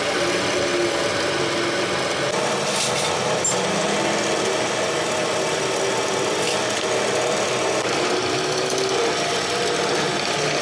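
A workshop machine running steadily, with a few light clicks along the way.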